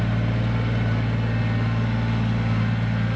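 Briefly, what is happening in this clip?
Kubota BX23S compact tractor's diesel engine running at a steady throttle as its front loader pushes dirt back into a trench.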